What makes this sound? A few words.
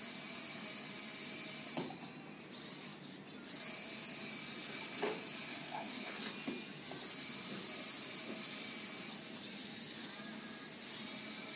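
background hiss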